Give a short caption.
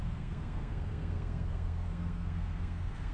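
Isuzu Erga city bus's diesel engine running under way, heard from the driver's seat as a steady low drone over tyre hiss on a wet road; the engine note changes a few times as it pulls along.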